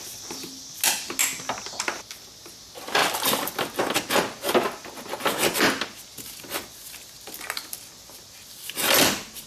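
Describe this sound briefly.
Irregular clicks, knocks and rattles of plastic and metal parts being handled as the intake inlet tube is worked loose in a car's engine bay.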